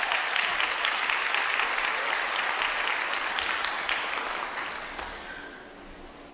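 Audience applauding, a dense patter of many people clapping that cuts off abruptly near the end.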